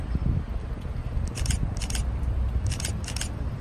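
Wind rumbling on the microphone, with four short, high, scratchy snips in two pairs near the middle.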